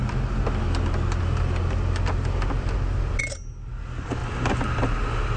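Steady low rumble, with scattered light clicks and taps of a socket ratchet working the bolts along a car's front bumper support. Just past halfway the sound drops out briefly, then returns.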